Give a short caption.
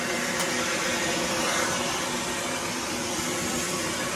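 Flow bench running steadily, air rushing through a single exhaust port and header tube at about 226 CFM, with a steady hum under the rush.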